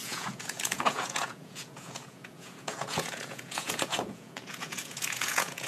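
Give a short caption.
Clear plastic packaging crinkling and rustling in the hands, in irregular bouts, as metal cutting dies are slid out of their plastic sleeve.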